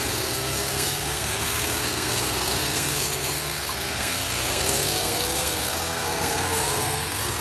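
Several petrol brush cutters running at once while cutting grass, their engine pitches wavering up and down as the throttles and loads change.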